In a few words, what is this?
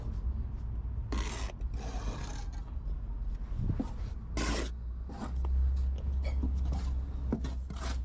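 trowel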